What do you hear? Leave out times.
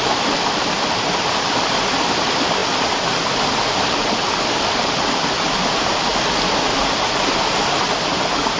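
Waterfall cascading down rocks and over boulders into a rocky stream: a steady, unbroken rush of water.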